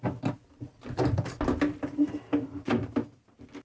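Bifold shower door being folded and moved along its track: a series of clicks and knocks from the panels and frame, with a steadier rumble from the door running in the middle.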